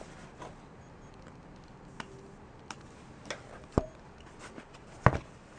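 Handling noise as a quilted vinyl seat cover is shifted and turned on a sewing-machine table: scattered light clicks and rustles, with two dull thumps about four and five seconds in, the second the loudest.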